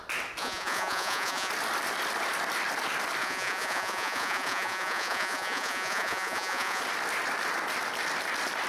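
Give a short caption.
Audience applauding.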